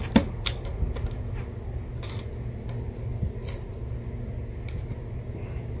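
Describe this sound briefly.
Screwdriver straining at a very tight feed-dog screw on a Juki DDL-5550 industrial sewing machine: a few faint metal clicks and scrapes over a low steady hum.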